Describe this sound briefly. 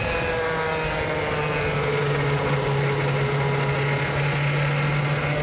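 Parilla 125cc two-stroke go-kart engine running hard under way.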